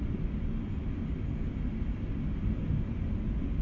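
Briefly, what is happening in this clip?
Steady low rumble of an Airbus A380 airliner in flight, heard from inside the cabin.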